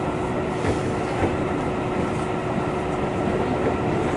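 Tobu Railway 8000-series electric train running along the line: a steady rolling rumble with a constant hum, and a few faint clicks of the wheels over rail joints.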